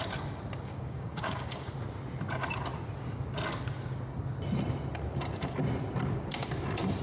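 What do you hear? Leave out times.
A hex key turning bolts through a seat's steel side mount while the fittings are handled, giving irregular light metallic clicks and ticks.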